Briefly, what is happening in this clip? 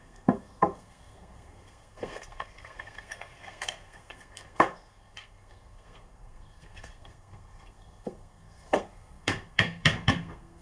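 Rubber mallet knocking Baltic beech plywood beehive panels into their slots.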